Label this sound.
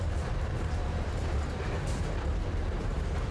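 light-rail train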